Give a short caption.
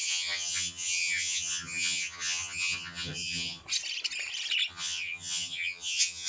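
A flock of budgerigars chirping and chattering without a break, many quick calls overlapping. A low rumble sits underneath now and then in the first two-thirds.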